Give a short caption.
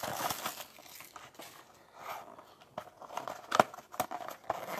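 Cardboard trading card box being pulled and torn open by hand, a box that does not come open easily: crinkling, tearing and rustling broken by many short sharp knocks and clicks.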